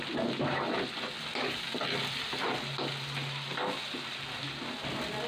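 Chopped onion, garlic and ginger sizzling in hot oil in a wok while being stirred, with the spatula scraping and tapping against the pan several times.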